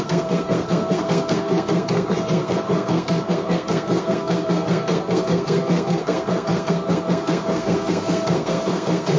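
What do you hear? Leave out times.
CNY E900 portable computerised embroidery machine stitching a design on hooped fabric: a fast, even needle rhythm over a steady motor hum.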